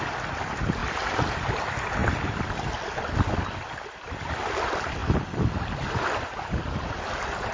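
Wind buffeting the microphone, with small waves lapping on the sandy shore in slow swells.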